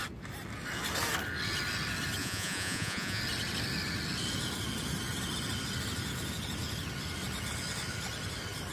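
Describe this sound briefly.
WPL C14 1:16 RC crawler truck's small electric motor and geartrain whining as it drives over wet mud and leaves, a thin high whine that comes and goes with loudness rising and dipping.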